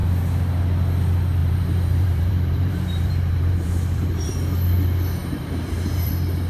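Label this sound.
train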